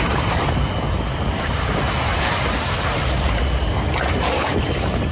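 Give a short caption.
Wind buffeting the microphone over a steady low rumble from the cruise ship Le Dumont d'Urville moving slowly past close by, with a faint steady high whine underneath.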